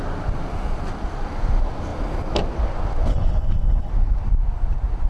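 Wind buffeting the microphone: an uneven low rumble, with one sharp click about two and a half seconds in.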